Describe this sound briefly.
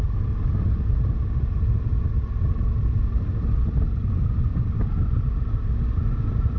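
Honda CRF1100L Africa Twin's parallel-twin engine running at a steady cruise, heard as a dense low rumble mixed with wind noise on the mounted camera's microphone. A whine sits above it and rises slowly in pitch as the bike gathers a little speed.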